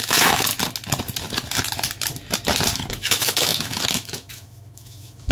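Foil wrapper of a 2024 Topps Series 1 baseball card pack torn open and crinkled: a rapid crackling that stops about four seconds in, followed by a single short tap near the end.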